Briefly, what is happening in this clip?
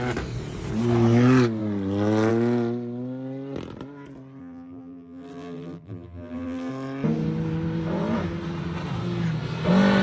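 Rally car engines driven hard, revving up through the gears and falling back again and again as they lift off and change gear.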